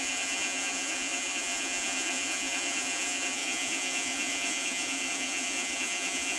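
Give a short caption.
Electric stand mixer running at a steady speed, its whisk beating egg whites into a stiff foam.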